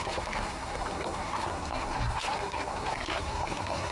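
Water lapping gently at the shore, with scattered small clicks and ticks as a fishing pole and line are handled.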